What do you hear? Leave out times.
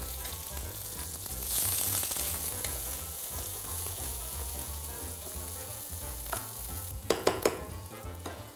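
Chopped onion sizzling as it fries in hot mustard oil in a thick-bottomed pan, with a few sharp knocks of a spatula against the pan.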